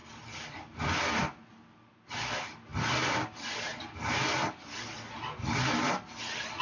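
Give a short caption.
Large handsaw cutting through a wooden board by hand.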